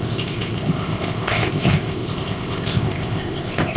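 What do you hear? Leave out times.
Plastic ball toy, the "Wild Thing" cat toy, being swatted and batted about on a tile floor by a cat.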